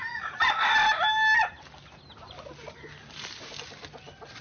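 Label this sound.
chicken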